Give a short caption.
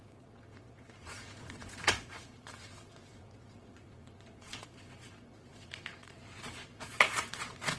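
Crinkling and tearing of a padded paper mailer and a clear plastic bag as they are slit with a knife and opened by hand, in scattered irregular bursts of crackle with a few sharper ticks.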